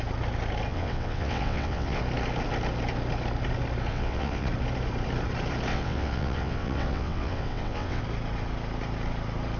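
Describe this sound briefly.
Motorcycle engine running while riding, its pitch rising and falling with the throttle, over a steady rushing noise.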